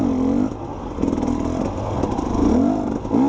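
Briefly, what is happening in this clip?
Dirt bike engine revving up and down as the rider works the throttle on a tight trail, its pitch rising and falling again and again.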